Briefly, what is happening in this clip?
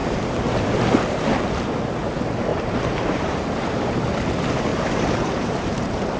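Sea waves washing and breaking against a rock jetty, rising and falling in small surges, with wind buffeting the microphone and a faint steady low hum underneath.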